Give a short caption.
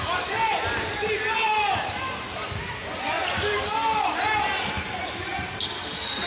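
Basketball game in a large echoing gym: sneakers squeaking on the hardwood court.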